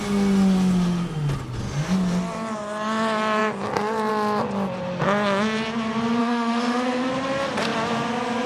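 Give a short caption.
Citroën C2 R2 Max rally car's naturally aspirated 1.6-litre four-cylinder engine at high revs, heard inside the cabin, its pitch repeatedly rising and dipping as the car is driven hard through corners.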